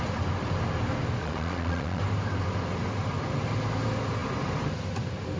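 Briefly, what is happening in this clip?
Diesel engine of a ten-wheeler truck running steadily under way, heard from inside the cab as a loud low drone.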